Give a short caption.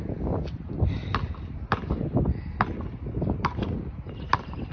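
A basketball dribbled on an outdoor asphalt court: a run of sharp bounces throughout.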